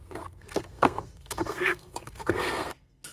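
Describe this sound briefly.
Small trowel scraping and stirring tile adhesive in a plastic bucket.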